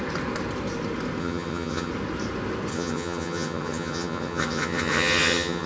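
Small brush with stiff bristles dabbing and scrubbing weathering powder onto the plastic roof of an HO-scale locomotive shell: faint, irregular ticks, with a louder scratchy rush about five and a half seconds in, over a steady background hiss.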